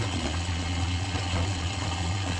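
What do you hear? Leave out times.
Front-loading washing machine running a wash cycle: a steady motor hum, with water sloshing and faint knocks as the drum tumbles the wet laundry.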